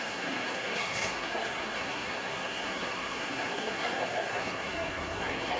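Steady din of a busy kitchen: several people talking at once over a general hubbub, with a brief clatter of utensils about a second in.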